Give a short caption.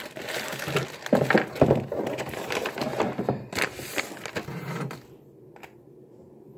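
Close handling noise.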